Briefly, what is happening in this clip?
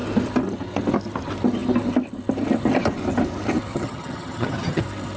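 Parts-washer pump running with a steady hum, its stream of cleaning fluid splashing into the tub, while the planer's metal housing knocks and clatters against the tub as it is handled under the stream.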